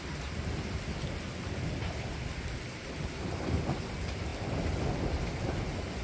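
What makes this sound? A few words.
thunder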